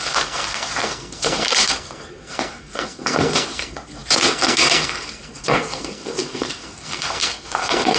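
A plastic bag liner crinkling as it is pulled back by hand over a box of No. 1 lead shot, with the small lead pellets shifting against each other; irregular rustles and crackles with several louder bursts.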